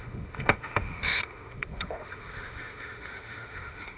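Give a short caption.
Knocks and clicks of a fishing rod and reel being handled on a plastic fishing kayak, loudest in a quick cluster early on, with scattered clicks after.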